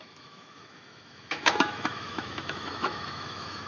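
Metal clanks, about one and a half seconds in, as an Omnia stovetop oven pan is set down onto its preheated base on a camp stove, followed by the steady hiss of the gas burner running on high.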